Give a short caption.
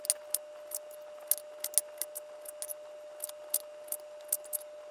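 Knife slicing firm, partly frozen raw beef on a cutting board.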